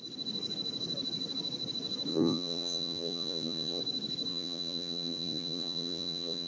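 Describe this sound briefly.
Steady background noise coming over a video-call line.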